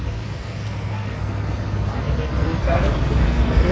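Road traffic: a vehicle's low engine rumble that grows louder through the second half, with a few faint rising and falling tones near the end.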